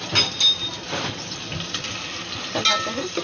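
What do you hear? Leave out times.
Sliced onions and whole spices sizzling in hot oil in a metal pot, a steady frying hiss. A slotted metal spoon stirs them, clicking and scraping against the pot several times.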